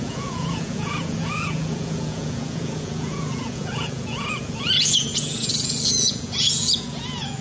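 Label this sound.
monkey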